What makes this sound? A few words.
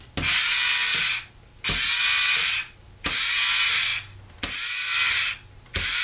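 cookie press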